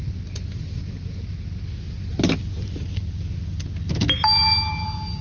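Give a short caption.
Truck cab interior while driving off-road: steady low engine and road rumble with scattered knocks and rattles as the truck jolts.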